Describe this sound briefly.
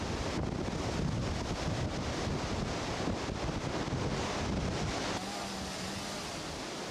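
Strong storm wind gusting and buffeting the microphone.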